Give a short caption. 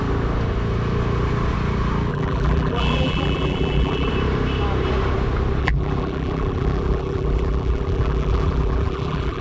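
Motorcycle engine running steadily while riding along a road, with constant wind and road noise on the microphone.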